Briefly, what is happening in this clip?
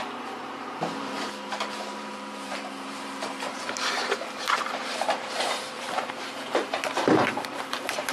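Husky puppies playing tug with a rope toy: small yips and scuffles, paws and claws pattering and scraping on a hard floor, over a steady faint hum.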